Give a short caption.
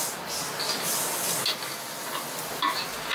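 Soy milk splashing and sloshing in a large aluminium bowl as it is ladled and stirred by hand.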